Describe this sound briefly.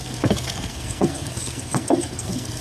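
Irregular sharp clacks and rattles from cyclocross riders running up a slope of wooden-edged steps with their bikes: shoes striking the ground and timber, bikes rattling as they are carried and pushed.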